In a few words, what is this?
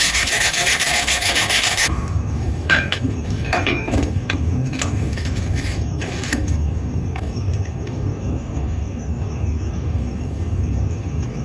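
wire brush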